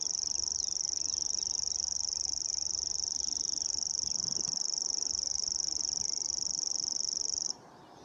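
Grasshopper warbler reeling: a high, even, unbroken trill of very rapid pulses that cuts off suddenly about seven and a half seconds in.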